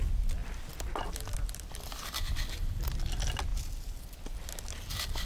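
Kitchen handling sounds: a metal pepper shaker tin is shaken over a wooden bowl and set down on a wooden table, with small clicks and rustles and one sharper click about a second in. A steady low rumble runs underneath.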